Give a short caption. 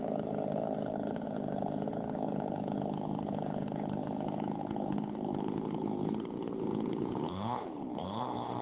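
Star Kut SKE-CS 22 petrol chainsaw running and being revved again and again.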